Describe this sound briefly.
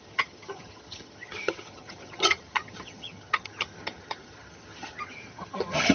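Chickens clucking amid scattered light clicks and knocks.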